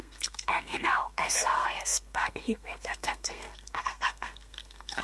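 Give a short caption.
Close-miked gum chewing: wet mouth clicks and smacks in quick succession, broken by stretches of soft whispering.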